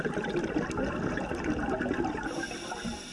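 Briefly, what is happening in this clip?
Scuba diver's regulator breathing underwater.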